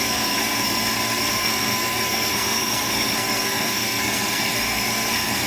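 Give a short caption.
Ninja Professional 1000-watt countertop blender running steadily, its blades grinding roasted peanuts into peanut butter, with a steady high whine over the motor noise.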